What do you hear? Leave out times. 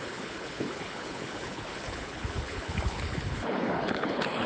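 Rushing river current: a steady hiss of flowing water, with low wind buffets on the microphone.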